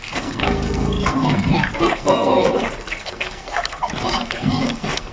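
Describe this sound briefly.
Several piglets grunting: short, low grunts overlapping one after another in a busy, irregular stream.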